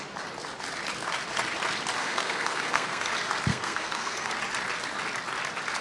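Crowd clapping, the applause building about half a second in and dying away near the end, with a single low bump about three and a half seconds in.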